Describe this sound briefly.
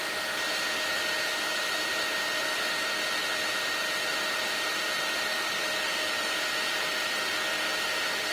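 Paint-stripping heat gun running steadily: a continuous rushing blow with a steady high whine, melting solder on a circuit board.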